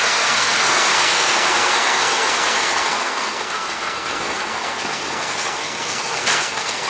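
Big Thunder Mountain Railroad's mine-train roller coaster cars running on their steel track, a loud steady rattle and rumble. A short wheel squeal comes about four seconds in, and a single sharp clack comes a little after six seconds.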